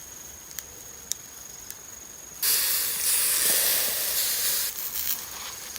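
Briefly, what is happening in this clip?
Food sizzling on a charcoal shichirin grill.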